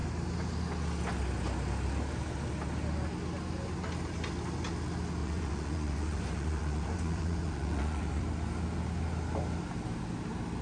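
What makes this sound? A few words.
backhoe loader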